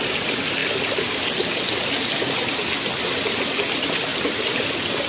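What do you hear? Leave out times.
Shallow rocky stream running steadily, with water trickling and splashing over stones.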